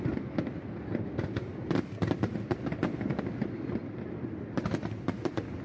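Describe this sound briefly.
Aerial fireworks display.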